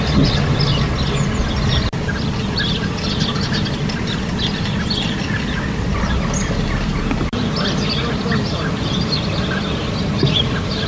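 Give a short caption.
Many small birds chirping and twittering throughout, over a steady low hum.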